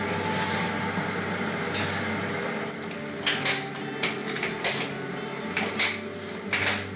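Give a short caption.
Hard plastic pet carrier being closed.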